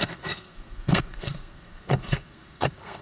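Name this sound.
hoe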